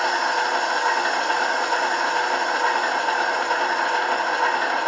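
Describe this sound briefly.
HO-scale GE AC4400CW model's DCC sound decoder playing a diesel engine idling steadily through its small cell-phone speakers wired in series, thin and with little bass.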